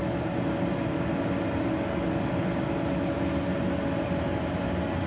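Switched-on Multipro MIG-MAG 250 inverter welding machine idling: a steady hum with a few held tones, not welding.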